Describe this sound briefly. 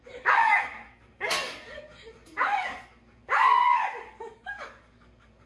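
Siberian husky vocalizing in a string of short whining, howl-like calls, each bending up and down in pitch, about six in all with short pauses between them.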